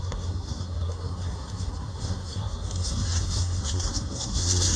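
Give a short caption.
Soft rustling and scraping as nylon rope is wrapped and pulled around sapling ladder rungs.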